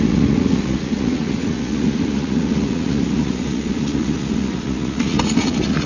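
A pot of cornelian cherry jam at a full boil under a layer of foam, heard as a steady low rumble. A few light clinks come near the end as a slotted spoon goes into the pot.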